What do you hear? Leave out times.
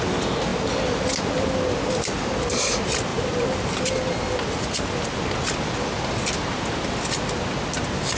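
A fixed-blade bushcraft knife (Real Steel Bushcraft Plus Convex) whittling a debarked stick.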